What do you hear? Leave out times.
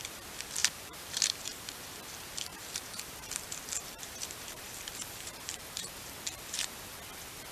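North American porcupine chewing milkweed leaves.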